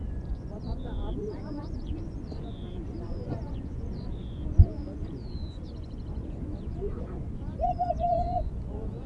birds, vistors of the park
the city, the country & me: april 3, 2011